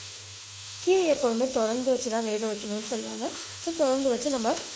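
A wooden spatula stirring and tossing leafy greens in a stainless steel pan, each stroke scraping the metal with a squeaky, pitched tone. The strokes pause for about a second soon after the start, then go on in a quick run of several strokes a second.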